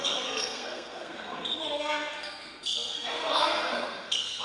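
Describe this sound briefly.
Voices of players and spectators calling out, echoing through a school gymnasium during a basketball game, with a basketball bouncing on the hardwood floor.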